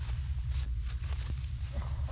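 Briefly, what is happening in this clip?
Dry wheat stalks being cut by hand with sickles.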